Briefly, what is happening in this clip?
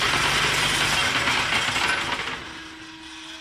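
Automatic wet-cast concrete doser running a cycle: a sharp click.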